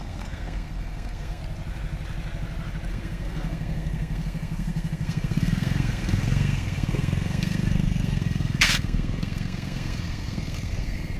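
Mahindra Thar 4x4's engine running under load as it crawls over loose dirt mounds, its rumble swelling about four and a half seconds in and again near the end. A single sharp click about eight and a half seconds in.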